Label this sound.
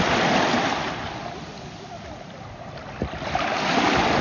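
sea waves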